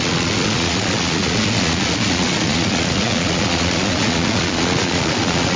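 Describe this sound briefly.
Rushing water from small river cascades and falls.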